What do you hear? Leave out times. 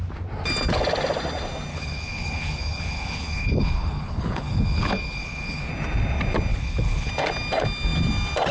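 Traxxas X-Maxx electric RC monster truck being driven, its motor whining and rising and falling with throttle over the noise of the running gear and tyres on the ground. Several sharp thumps and knocks come through.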